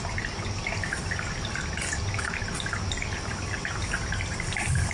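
Cats crunching dry kibble from stainless steel bowls: many small, irregular crunches and clicks, with a soft low knock near the end.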